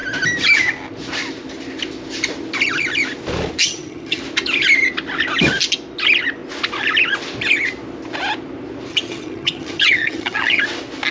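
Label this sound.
budgerigar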